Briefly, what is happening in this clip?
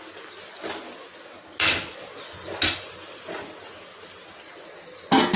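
Metal cookware clanking: an aluminium pot and metal utensils knocked against each other and the steel stove top. There are about seven separate sharp knocks.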